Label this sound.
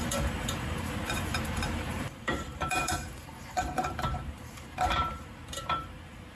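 dishes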